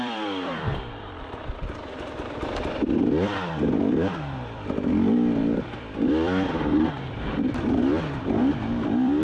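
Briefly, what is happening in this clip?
Dirt bike engine revving up and down over and over as it is ridden along a rough trail.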